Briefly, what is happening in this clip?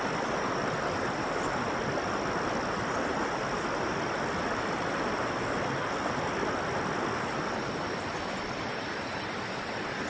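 Steady rushing of a rainforest river.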